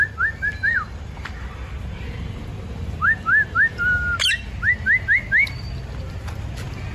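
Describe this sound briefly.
Rose-ringed parakeets calling: runs of short, quick, rising whistled chirps, several at a time.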